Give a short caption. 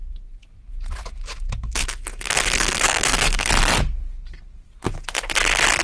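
Velcro hook-and-loop fastener being peeled apart, fabric pieces ripped off their backing again and again: about nine long, crisp rasping rips with short pauses between them.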